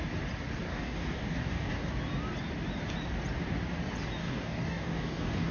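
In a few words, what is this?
train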